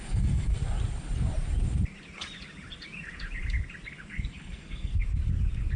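Low wind rumble on the microphone that cuts off suddenly about two seconds in, leaving small birds chirping, with more gusts of wind on the microphone near the end.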